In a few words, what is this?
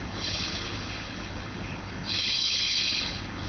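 breathing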